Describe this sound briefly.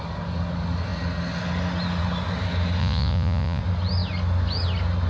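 A road vehicle passes by.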